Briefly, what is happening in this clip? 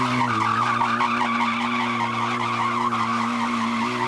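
Honda CBR sport bike's engine held at a steady high rev during a long wheelie.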